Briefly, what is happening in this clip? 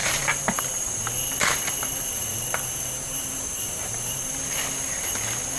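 Forest insects chirring steadily.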